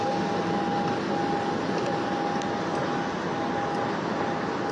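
Aircraft engine running on an airport apron: a steady rush with one constant high whine held throughout.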